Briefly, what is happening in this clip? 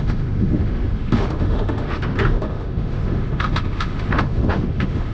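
Steady low rumble of a small boat's outboard motor running, with wind on the microphone. Scattered knocks and clatter come from lobster pot rope being hauled in over the gunwale and a pot being handled on deck.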